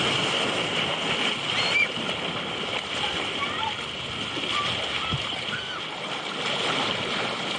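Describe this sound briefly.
Churning, splashing water of an outdoor pool's rapids channel: a steady rush of turbulent water with splashes close to the microphone, which sits at the water's surface.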